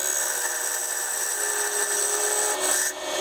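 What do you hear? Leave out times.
Wood lathe running while a sphere-cutting jig's cutter scrapes the spinning wood blank: a steady rasping cut over the lathe motor's whine, its texture shifting a few times as the cutter is swung across the wood.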